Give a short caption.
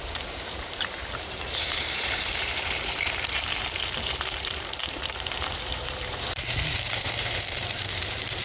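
An egg and sausage links sizzling as they fry in a cast-iron skillet.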